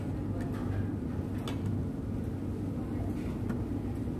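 Steady low hum of restaurant background noise, with a few light clinks of utensils against dishes and a metal hot pot.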